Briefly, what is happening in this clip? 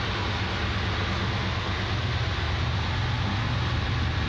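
Diesel engine of an SM42 6Dg/B diesel locomotive running steadily under load in the cab, hauling a heavy train at about 20 km/h under cruise control.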